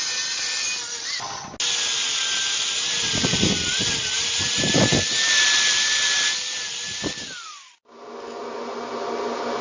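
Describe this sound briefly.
Angle grinder grinding stainless steel sheet, its motor whine wavering and dipping under load.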